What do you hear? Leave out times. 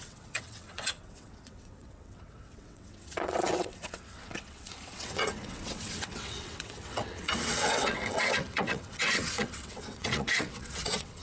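Metal tools clinking and knocking on a Peugeot 206's front suspension as the lower ball joint is freed from the hub carrier.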